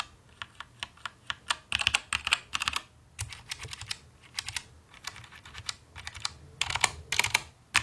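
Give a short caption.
Keychron K2 V2 metal-frame mechanical keyboard being typed on: Gateron red switches under ABS keycaps clacking in quick, irregular runs with short pauses between them, with a slightly high-pitched sound from the keycaps.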